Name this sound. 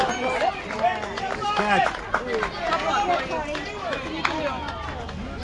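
baseball bat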